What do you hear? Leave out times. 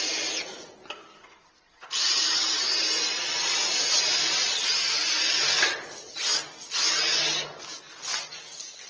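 Electric drain-cleaning machine running, its motor spinning a cable inside a clogged horizontal apartment drain pipe to clear the blockage.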